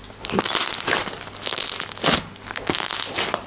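Borax-activated homemade slime being stretched, pulled and squeezed by hand, giving about three bursts of crackling, popping clicks with quieter gaps between them.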